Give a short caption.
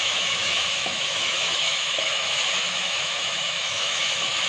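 Onion-and-spice masala frying in oil in a pot, a steady sizzle, while a wooden spoon stirs it; the masala is fried down to where the oil separates.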